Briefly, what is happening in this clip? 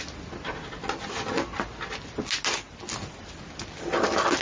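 Plastic shrink wrap being torn and peeled off a smartphone box, crinkling in irregular bursts with a few sharp crackles.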